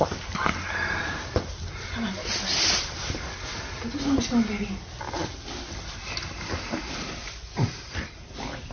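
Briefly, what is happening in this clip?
Straw bedding and the wet birth sac rustling and crackling as a newborn foal is rubbed down by hand, with a few short, low animal sounds.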